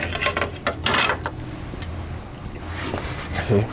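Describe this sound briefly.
Fork and knife scraping and tapping on a plate during eating.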